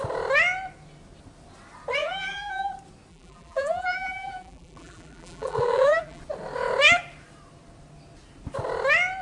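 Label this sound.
cat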